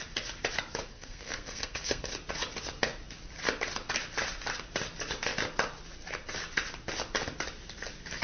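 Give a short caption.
Tarot cards being shuffled by hand, a faint, continuous run of soft, irregular card clicks.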